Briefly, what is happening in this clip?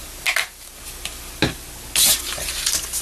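Handling of paper and a plastic glue bottle on a craft mat.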